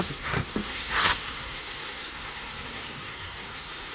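Meat sizzling in its own juices in a cast-iron pot over a wood fire: a steady, fairly faint hiss, with a few short clicks in the first second or so.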